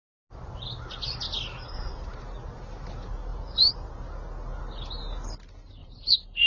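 Small songbirds chirping in short, high calls over a steady low outdoor background, which drops away just before five and a half seconds in. The loudest chirps come singly, one about three and a half seconds in and two more close together near the end.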